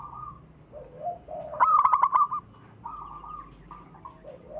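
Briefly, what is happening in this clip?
Zebra dove (perkutut) cooing.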